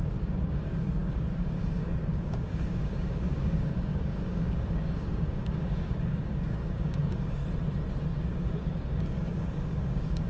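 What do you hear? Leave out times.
Steady low rumble of idling engines heard from inside a car stopped at a railroad grade crossing.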